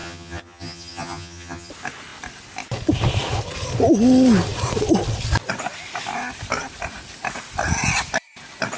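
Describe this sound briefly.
A trussed pig squealing.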